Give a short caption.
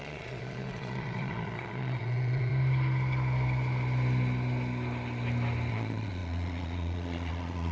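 Radio-controlled model semi-truck driving and turning, its onboard sound unit playing a diesel truck engine that rises and falls in pitch with the throttle.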